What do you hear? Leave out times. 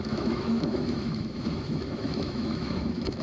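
Dog sled gliding along a packed snow trail: a steady rushing hiss and scrape of the runners on the snow, mixed with wind on the microphone.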